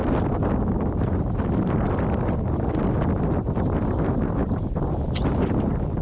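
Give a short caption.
Wind buffeting the microphone.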